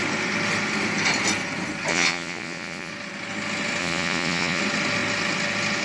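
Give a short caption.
Small wheeled excavator's diesel engine running steadily as it digs.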